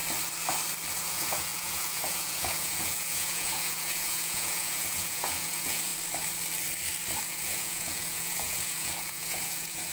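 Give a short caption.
Soaked cracked wheat sizzling as it roasts in oil in a nonstick pan, stirred steadily with a spatula. It makes a steady hiss with scattered light scraping clicks of the spatula against the pan.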